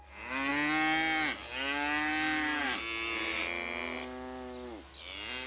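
Cow mooing: four long moos one after another, each rising and then falling in pitch.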